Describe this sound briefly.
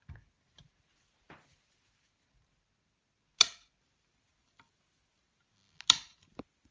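Handling noise from a rifle and the phone filming it being moved: scattered soft knocks and rustles with short sharp clicks.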